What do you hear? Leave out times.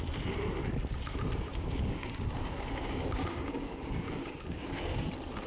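Wind buffeting a helmet or action camera's microphone during a fast mountain-bike descent, with a constant low rumble from the tyres and frequent rattling clicks from the bike.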